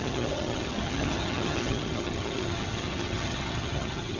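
Continuous rumbling roar as a multi-storey building collapses into a flooding river: rushing floodwater mixed with falling masonry, with no single sharp crash standing out.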